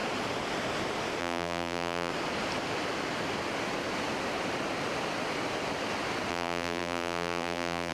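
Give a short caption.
Steady rush of water pouring over a river dam's spillway.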